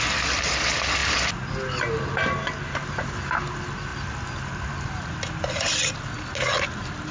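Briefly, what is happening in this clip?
Chopped onion sizzling as it fries in hot oil with whole spices in a metal pot.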